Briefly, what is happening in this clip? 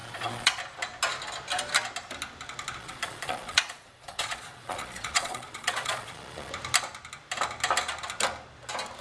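A mini tube cutter turned round and round a copper refrigerant pipe on an air-conditioner compressor line, making an uneven run of metallic clicks and scrapes as its wheel scores through the copper.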